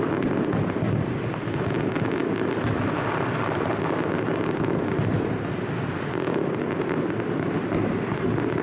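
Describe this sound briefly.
Aerial fireworks shells bursting in a continuous barrage: many overlapping booms and sharp cracks with no pause between them.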